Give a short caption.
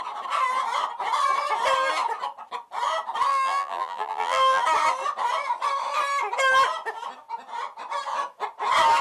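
Chickens clucking and calling continuously, several calls overlapping.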